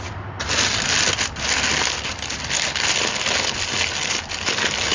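Aluminium foil, lined with parchment paper, crinkling and crumpling as it is folded and crimped shut into a packet by hand. The crackling starts about half a second in.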